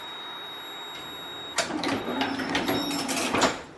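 Düwag N8C tram's door-closing cycle: a steady high warning beep, then about two seconds in the folding passenger doors swing shut with a loud mechanical rush and a string of knocks, ending in a final clunk shortly before the end.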